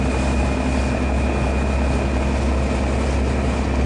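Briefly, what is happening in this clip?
Fishing boat's engine running steadily, a low even hum with a thin steady whine above it, while the net is hauled aboard.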